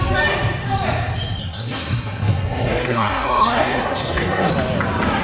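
Indoor floorball game: players' shouts and calls mixed with sharp clicks of plastic sticks and ball, echoing in a large sports hall.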